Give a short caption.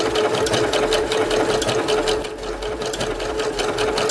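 Domestic sewing machine running at a steady speed, sewing an overcast stitch along a fabric edge with an overlock presser foot, its needle strokes rapid and even.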